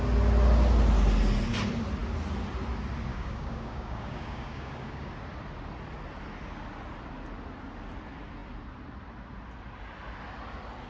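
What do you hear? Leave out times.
Road traffic: a motor vehicle passes close by.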